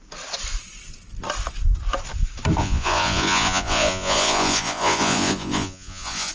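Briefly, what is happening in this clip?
Irregular scraping, rubbing and knocking in uneven bursts, with many sharp clicks: hand work with hard materials.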